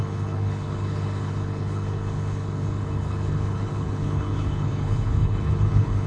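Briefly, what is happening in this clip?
Steady low hum.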